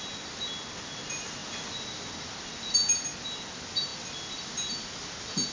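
Light, high chime notes tinkling irregularly at a few fixed pitches, a small cluster a little after the middle being the loudest.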